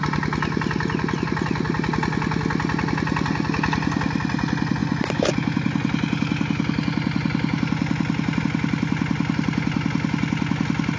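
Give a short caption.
Kubota RT140 Plus walking tractor's single-cylinder diesel engine running steadily as it pulls the cage-wheeled tractor through mud, its firing rapid and even.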